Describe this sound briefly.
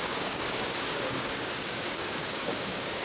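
Steady rushing of a waterfall and its stream, with a few faint ticks from footsteps on a leaf-littered path.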